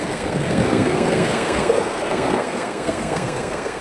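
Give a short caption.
Black Sea waves washing onto the shore.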